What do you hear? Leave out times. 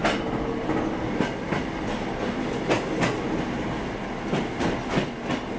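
Diesel railcar running along the line, heard from inside the car with its windows open: engine drone under a steady rush of wind.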